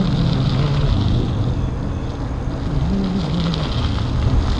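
Riding noise of an e-bike on the move: a steady low rumble with a low hum that wavers up and down in pitch.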